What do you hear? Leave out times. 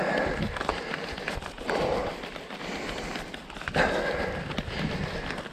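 Mountain bike ridden uphill on a dirt forest singletrack: tyres rolling over dirt and leaf litter.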